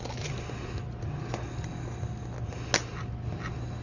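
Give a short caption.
Plastic tear-strip seal and wrapping being pulled and torn off a hard plastic toy capsule ball, with crinkling and scattered small clicks and taps against the shell. The tearing comes in bursts.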